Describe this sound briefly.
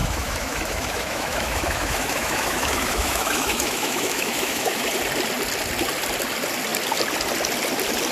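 Small mountain stream of snowmelt water running steadily over stones and through grassy channels, a continuous trickling rush.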